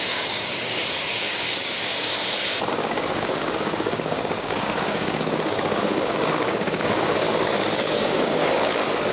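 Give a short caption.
Eurocopter AS365 Dauphin helicopter's turbines and rotor running steadily, in several takes that cut in abruptly.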